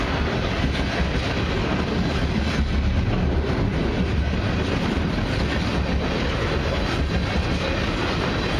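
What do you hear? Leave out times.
Freight train tank cars rolling past at close range: a steady rumble and clatter of steel wheels on rail.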